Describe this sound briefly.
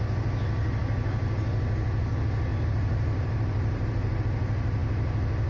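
Diesel locomotive engine idling: a steady low throb with a faint thin whine over it.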